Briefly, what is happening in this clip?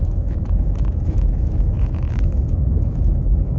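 Wind buffeting the microphone outdoors: a steady low rumble throughout.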